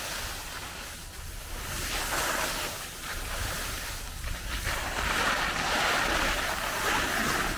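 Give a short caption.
Skis hissing and scraping over packed snow during a downhill run, with wind rumbling on the microphone.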